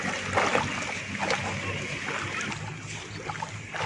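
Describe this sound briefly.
Water sloshing and splashing in rhythm with the strides of a person wading waist-deep through floodwater.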